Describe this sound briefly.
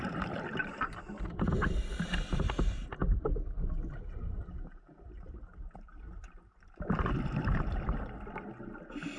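Scuba diver breathing underwater through a regulator: a few breath cycles.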